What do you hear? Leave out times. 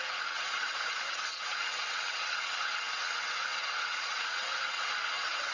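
A milling machine's spindle starts up and a 10 mm twist drill cuts down through two square steel tubes.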